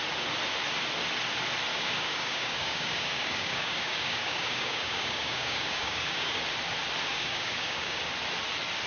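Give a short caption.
Model trains running on the layout.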